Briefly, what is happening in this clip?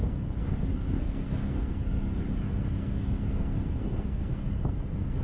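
Heavy wind buffeting the microphone over the steady drone of a sailboat's auxiliary motor, with waves splashing against the hull as the boat motors through rough chop.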